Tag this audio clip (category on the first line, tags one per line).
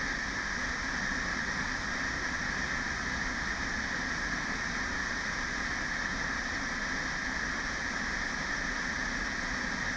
Soundscapes > Nature
artistic-intervention
soundscape